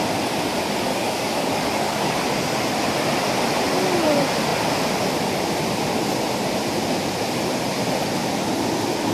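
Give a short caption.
Rushing creek water pouring over rocks and small cascades: a steady, even rush.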